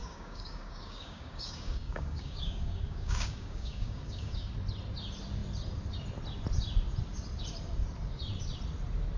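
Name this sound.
birds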